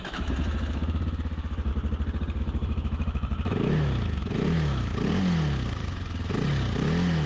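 AJP PR7's single-cylinder thumper engine starting, settling into a steady idle, then given several short throttle blips that rise and fall in pitch in the middle before it drops back to idle.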